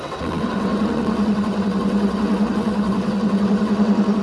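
Vevor MX-8x14 mini lathe running, a steady hum of its motor and gears. About half a second in it gets louder, with a strong low steady tone and a deeper rumble, as the cutter takes a cut in the spinning workpiece.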